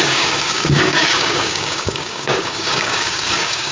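Bami goreng noodles sizzling in a non-stick wok while a spatula stirs and tosses them, with soft scraping and clicking. There is one sharp knock about two and a half seconds in.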